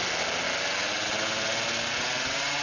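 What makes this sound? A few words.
motorcycle engine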